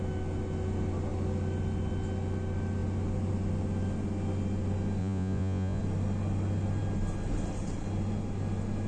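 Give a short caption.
Diesel engine of an Alexander Dennis Dart single-deck bus running as the bus drives, heard from inside the rear of the passenger saloon: a steady low drone with a whine on top.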